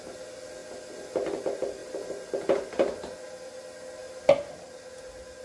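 KitchenAid stand mixer running steadily at low speed with its dough hook, a constant hum, as flour goes into the bowl. A run of light clattering knocks comes in the middle, then one sharp knock about four and a half seconds in as the plastic measuring cup is set down on the stone countertop.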